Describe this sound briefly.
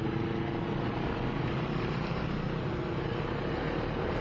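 Motorcycle engine running on the move, its pitch drifting a little with the throttle, under a steady low rumble.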